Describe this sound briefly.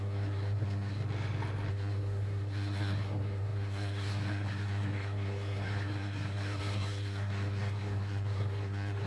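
Hot air rework station blowing steadily onto a circuit board chip: an even hiss of air over a low mains hum. It is drying off cleaning liquid and driving off oxidation residue from the IC's pins.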